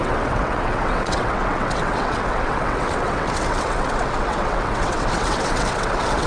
river Drava, Dvorjane - tiny stalk of poplar tree on paper
tiny stem, moved by water flow and wind, touching unfolded book, spoken words